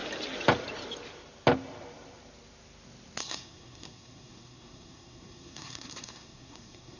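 Three loud hits about a second apart, each ringing out briefly. Then a couple of soft clicks and faint papery rustling as a deck of playing cards is handled in its cardboard tuck box.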